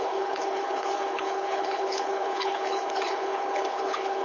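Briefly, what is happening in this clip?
Hand tools working on gearbox bolts under a car: scattered light clicks of a socket and ratchet.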